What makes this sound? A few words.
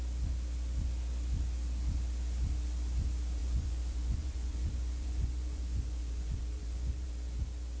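electrical hum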